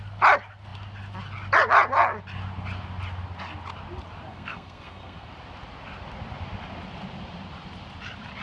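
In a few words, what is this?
dog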